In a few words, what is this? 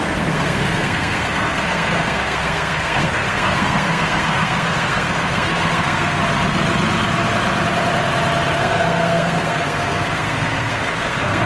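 truck engine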